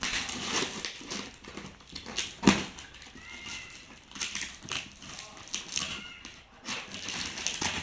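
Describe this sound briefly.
A knife slitting and tearing clear plastic packing tape on a cardboard box: irregular crinkling and scraping of tape and cardboard.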